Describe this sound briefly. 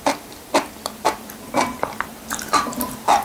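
Chewing sea grapes (Caulerpa seaweed) dipped in a creamy sauce: a steady, irregular run of small, sharp crunching clicks.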